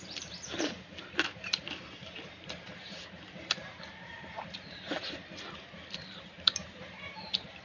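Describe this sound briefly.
Eating sounds of a person eating water-soaked rice by hand: fingers working the wet rice in a steel bowl, picking at side dishes, and chewing with mouth clicks and smacks scattered through. Bird calls in the background.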